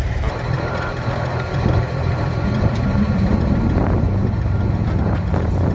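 Heavy diesel truck engine idling, a steady low rumble.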